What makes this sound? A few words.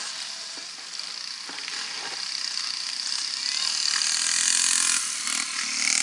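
motorcycle engine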